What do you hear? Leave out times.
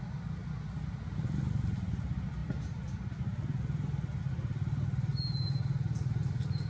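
A vehicle engine running steadily with a low rumble.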